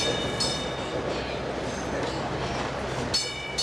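PCC streetcar rolling over junction trackwork with a steady rumble, its gong sounding in quick double dings twice: once near the start and again about three and a half seconds in, a warning to people crossing the tracks.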